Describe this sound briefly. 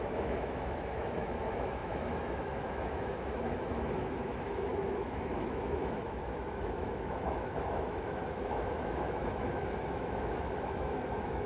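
Running noise inside a Yokohama Municipal Subway Blue Line 3000A-series car (Mitsubishi GTO-VVVF drive) travelling through a tunnel between stations: a steady rumble of wheels and car body that slowly gets a little quieter.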